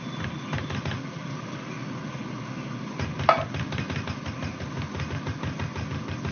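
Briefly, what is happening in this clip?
A metal spoon scraping and knocking inside a metal can while scooping out thick gravy: a sharp clink.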